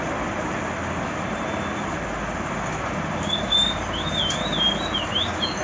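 Pet parakeet giving a short, warbling whistle that wavers up and down, starting about halfway through, over a steady background hiss.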